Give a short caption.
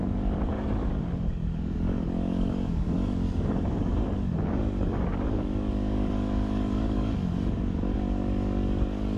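Four-stroke Yamaha dirt bike engine running along a trail, its pitch rising and falling as the rider rolls the throttle on and off. Wind rumbles on the microphone underneath.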